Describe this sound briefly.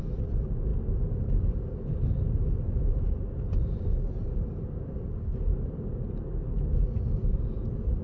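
Low tyre and road rumble inside the cabin of a Tesla electric car driving itself on city streets and slowing down, with a few faint clicks.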